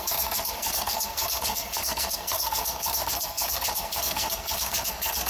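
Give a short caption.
Lego pneumatic steam locomotive running, its air cylinders puffing in a rapid, even rhythm over a steady hum and a low rumble.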